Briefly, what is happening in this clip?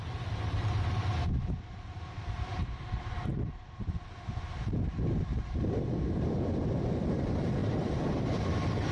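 Freight train led by diesel locomotives passing close by, the engines rumbling.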